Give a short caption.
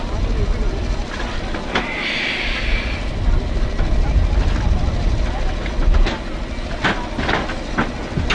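Scattered sharp knocks and slaps from a group of students performing a karate routine on a stage, over a steady low rumble and background voices.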